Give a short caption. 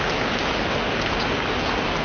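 Steady rain falling, an even hiss dotted with the ticks of single drops.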